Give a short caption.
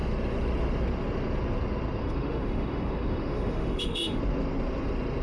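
TVS Apache RR310 motorcycle being ridden at a steady pace: wind rushing over the microphone over the steady running of its single-cylinder engine.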